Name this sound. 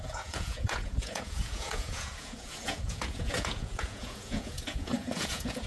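knocking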